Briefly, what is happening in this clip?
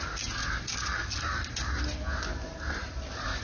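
A kitchen knife shaving the skin off a raw yam in short scraping strokes. A bird calls over and over in a quick repeated series behind it.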